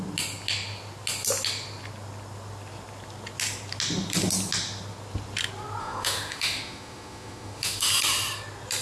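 Mechanical relays on a 4-channel relay module clicking on and off as the RF remote's buttons are pressed: a string of sharp clicks, some in quick pairs. In the last two seconds a small DC gear motor runs briefly twice with a steady whir.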